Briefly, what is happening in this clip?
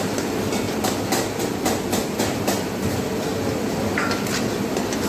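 A steel ladle and tongs clink and scrape against a large metal karahi as mutton karahi is stirred over a high gas flame.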